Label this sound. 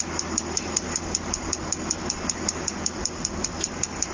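spark igniter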